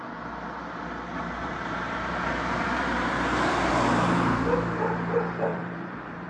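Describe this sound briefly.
A car passes along the street.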